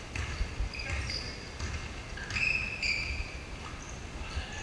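Basketball game sounds in a large gym: sneakers squeaking in short high-pitched chirps on the hardwood floor, with a ball bouncing and a few sharp knocks.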